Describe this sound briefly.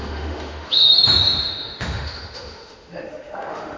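Youth basketball game in a gym hall: the ball bouncing and thudding.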